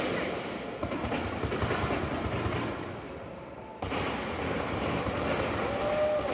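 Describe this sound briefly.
Fireworks show: aerial shells bursting overhead with dense, rapid crackling.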